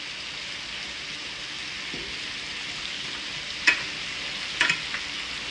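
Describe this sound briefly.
Meat and vegetables sizzling in a frying pan on an electric stove, a steady frying hiss.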